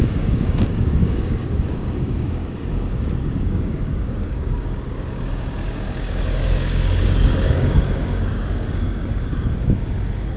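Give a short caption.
Street traffic noise.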